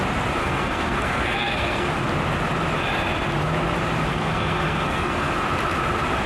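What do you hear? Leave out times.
City street traffic noise: a steady background of vehicles running, with a thin steady whine.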